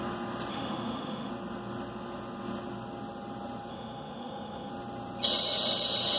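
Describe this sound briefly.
QSonica Q700 probe sonicator running its probe in a beaker of water.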